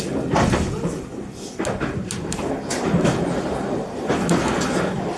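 Meitetsu Seto Line electric train running, heard from inside: a steady low rumble from the running gear, with irregular sharp clicks and knocks from the wheels on the track.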